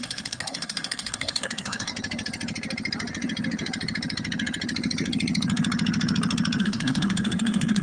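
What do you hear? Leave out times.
Engine of a river boat running steadily while underway.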